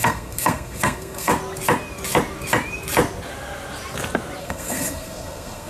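A knife chopping through carrots on a wooden cutting board: eight crisp, even strokes about two and a half a second, then a few softer, scattered taps after about three seconds.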